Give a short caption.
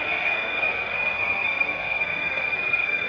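Dassault Rafale's twin Snecma M88 turbofans running at low power before the takeoff roll: a steady high-pitched whine over a rushing hiss.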